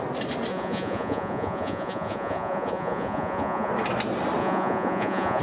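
Steady machinery noise with many sharp metallic clicks and taps from hand tools on an F-16's wing pylon and munitions as weapons loaders prepare the jet.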